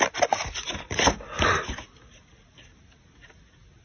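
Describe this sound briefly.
Scissors cutting old book paper, with the paper rustling as it is handled: short clicking snips in several spells with quiet pauses between.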